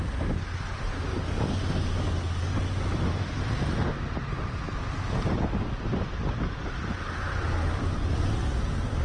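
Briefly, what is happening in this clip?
Motorcycle on the move in traffic: the engine runs under heavy wind noise on the microphone, with steady road and traffic noise.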